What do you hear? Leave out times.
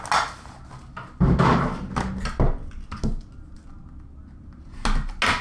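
A hockey card box being opened and unpacked by hand: scattered knocks and taps of cardboard and card holders.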